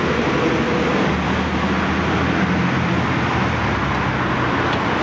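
Steady low engine hum of a motor vehicle mixed with road traffic noise.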